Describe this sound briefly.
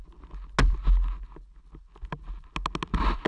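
Deep powder snow spraying and hissing over a low-mounted action camera as it ploughs through snow. The spray is mixed with a heavy low rumble on the microphone and many sharp ticks of snow striking the housing.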